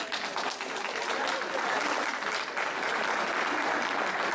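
Audience applauding: scattered claps that build into steady, fuller applause about one and a half seconds in.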